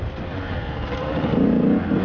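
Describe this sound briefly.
Dirt bike engine revving hard under load, its pitch climbing and dropping back again and again as the rider works the throttle and shifts gears, with a few short lulls where the throttle is let off.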